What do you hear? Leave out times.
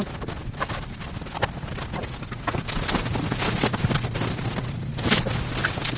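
Sped-up packing sounds: clothes and gear rustling.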